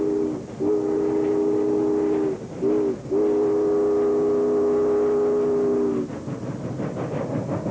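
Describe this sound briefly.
Union Pacific steam locomotive whistle sounding several notes at once in four blasts: long, long, short, long, the grade-crossing signal.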